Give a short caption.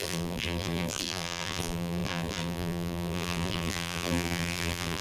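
Close-miked eating and handling sounds.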